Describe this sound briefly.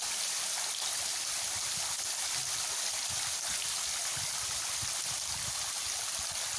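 Steady rushing of flowing water.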